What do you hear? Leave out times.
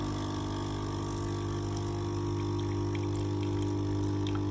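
HiBREW 19-bar capsule coffee machine brewing: its pump hums steadily over the hiss of liquid running into the cup.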